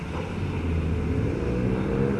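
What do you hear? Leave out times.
Hitachi hydraulic excavator's diesel engine running steadily.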